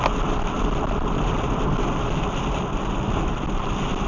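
Car driving on a wet freeway in rain, heard from inside the car: a steady rumble of road and tyre noise mixed with rain. There are two sharp ticks, one about half a second in and one near the end.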